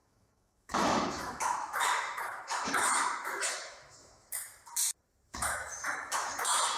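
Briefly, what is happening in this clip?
Table tennis rally.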